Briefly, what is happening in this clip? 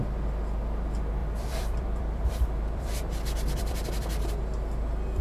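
Steady low rumble of a car's engine and road noise heard inside the cabin as the car slows to a stop and stands idling at traffic lights, with the sound of other traffic rising and falling outside.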